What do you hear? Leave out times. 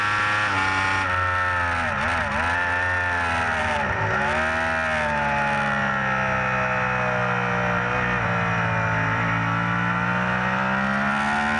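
2015 Yamaha YZF-R1's crossplane inline-four at racing revs, heard onboard: the engine note climbs and drops in steps as it shifts up through the gears at full throttle.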